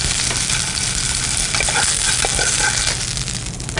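Thinly sliced gravlax sizzling in a hot frying pan, with a few light utensil clicks as the slices are lifted out. The sizzle dies away near the end.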